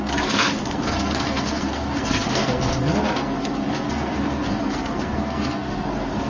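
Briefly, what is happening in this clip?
Pre-cooked chicken pieces tipped from a plastic bag into a hot wok of curry paste.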